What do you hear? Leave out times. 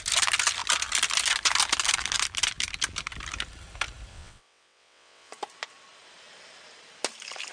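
Car tyre rolling over plastic cups of liquid.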